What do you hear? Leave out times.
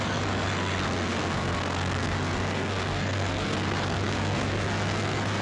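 RC model Cessna's propeller motor, picked up by the onboard camera and recorded loud and distorted, running at a steady high pitch.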